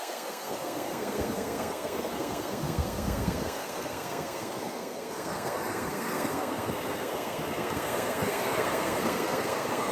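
Ocean surf breaking and washing up a sandy beach, with wind rumbling on the microphone, strongest about three seconds in.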